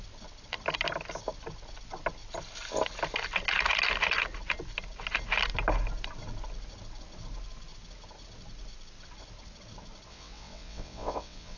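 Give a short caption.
Knocks, clicks and rustling from handling a caught bass and fishing gear in a kayak.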